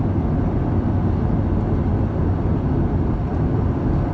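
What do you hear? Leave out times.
Steady cabin noise of a jet airliner in flight: a deep, even rumble of engines and rushing air, with a few faint steady hums.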